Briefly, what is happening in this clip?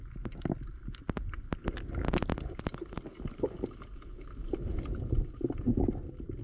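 Underwater sound through an action camera's housing: a low rush of moving water and gurgling, dotted with many sharp clicks and pops.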